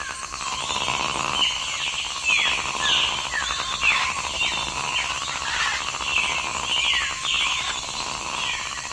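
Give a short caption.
Forest ambience: many birds calling in quick downward-sweeping chirps, over a steady high drone and a continuous pulsing trill of insects and frogs.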